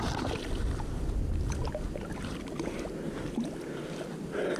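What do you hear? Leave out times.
Water splashing at the bank's edge as a small rainbow trout is brought in by hand.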